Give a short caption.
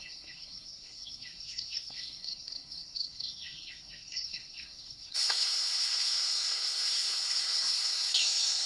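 Insects chirping in rapid pulsed trains, mixed with short bird calls that slide down in pitch.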